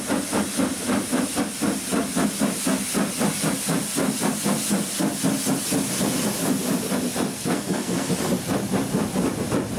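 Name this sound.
steam locomotive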